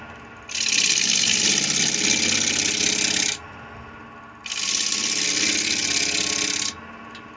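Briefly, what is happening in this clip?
A 5/8-inch bowl gouge cutting into a spalted birch bowl blank spinning on a wood lathe at about 680 RPM, rounding the rough blank in repeated passes.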